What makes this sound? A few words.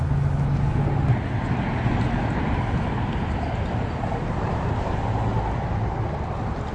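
engine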